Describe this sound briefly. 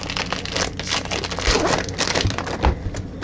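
Foil trading-card pack wrappers being torn open and crinkled by gloved hands.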